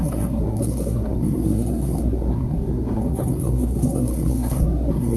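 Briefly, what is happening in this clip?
Cardinham Killigrew shavette blade scraping through lathered stubble in short, light strokes, over a steady low room hum.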